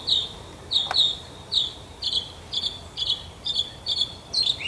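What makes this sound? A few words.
bird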